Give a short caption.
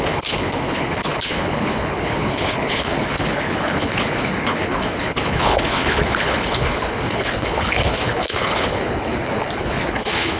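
Water trickling steadily along a narrow earthen irrigation channel.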